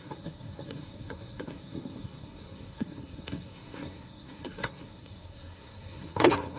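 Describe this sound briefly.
Hand screwdriver turning screws out of a plastic ice chest lid hinge: runs of small clicks and scrapes, broken by a few louder knocks and taps as the tool and hinge are handled.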